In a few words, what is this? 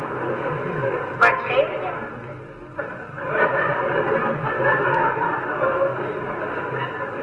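audience laughter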